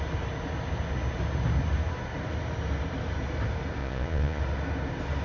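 Inside a moving passenger train carriage: a steady low rumble of the wheels running on the track, cutting off abruptly near the end.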